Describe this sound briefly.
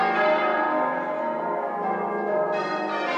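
Church tower bells ringing changes: many bells struck in quick, overlapping succession as one continuous peal.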